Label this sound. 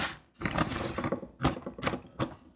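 fried chicken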